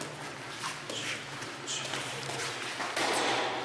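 Kickboxing sparring: light footwork and small knocks, then about three seconds in a loud blow lands with a sharp smack that echoes briefly in the hall.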